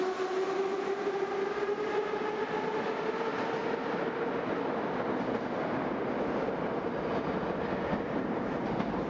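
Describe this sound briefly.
Moscow Metro 81-717/714 train pulling away from the platform.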